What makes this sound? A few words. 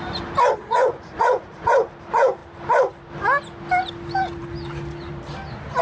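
dog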